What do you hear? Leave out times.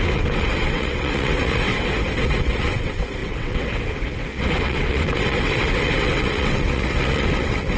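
Gale-force wind buffeting the microphone and breaking seas rushing past the stern of a small sailboat running downwind.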